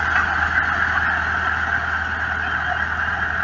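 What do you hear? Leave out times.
Engine of a portable band sawmill running steadily with the band blade spinning, as the saw head travels back along its track after finishing a cut. The sound holds steady and grows slowly fainter.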